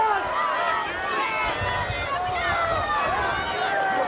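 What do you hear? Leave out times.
Football crowd shouting and cheering, many voices overlapping throughout.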